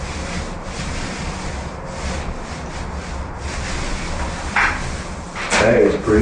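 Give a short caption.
Paint roller on a pressure-roller hose rubbing primer onto a drywall wall in repeated strokes, with scattered clicks and a steady low hum underneath.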